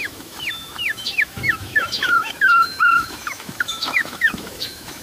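30-day-old Pomeranian puppies whimpering: a run of short, high-pitched squeaks, most of them falling in pitch, loudest about halfway through.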